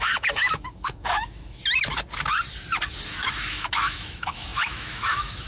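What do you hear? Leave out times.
Foam applicator sponge squeaking as it is wiped across glossy fiberglass, spreading ceramic coating: a quick, irregular run of short squeaks that bend up and down in pitch.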